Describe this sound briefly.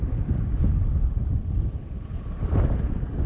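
Wind buffeting the microphone over the steady running of a 250cc scooter engine on the move.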